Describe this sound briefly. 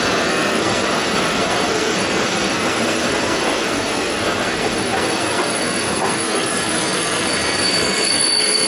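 A V/Line diesel-hauled passenger train's carriages rolling past at close range.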